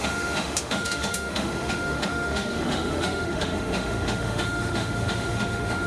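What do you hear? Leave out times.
EMD F3 locomotive's 16-cylinder 567 diesel running, heard from inside the cab, with a steady drone and repeated clicks and rattles.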